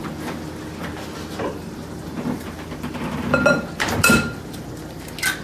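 An egg knocked against the rim of a glass mixing bowl to crack it: a light tap, then a sharper crack about three and a half seconds in that sets the bowl ringing briefly.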